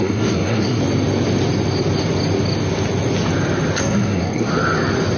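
Night insects, likely crickets, chirring in a faint, steady, high-pitched drone, with a single sharp click a little under four seconds in.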